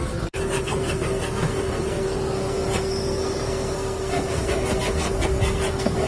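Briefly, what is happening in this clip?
Truck-mounted borewell drilling rig's engine running steadily with a constant hum.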